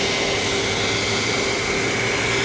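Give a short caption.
Jet engines of a four-engined TWA jetliner running at taxi power.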